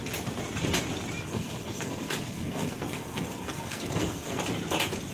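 Rain falling steadily, with scattered sharp ticks of drops landing close by.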